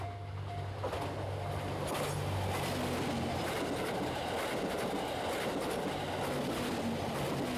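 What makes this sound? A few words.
train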